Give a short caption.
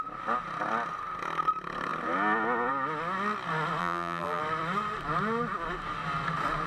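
KTM 150 SX two-stroke motocross engine heard onboard while racing, its pitch rising and falling over and over as the rider works the throttle and gears. It drops off briefly a few times when the throttle is shut.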